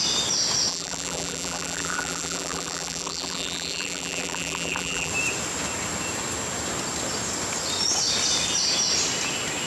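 Wild birds singing outdoors: a short high chirpy phrase near the start, the same phrase again near the end, and a falling call in between. Beneath it, faint crunching of domestic rabbits chewing fresh leaves.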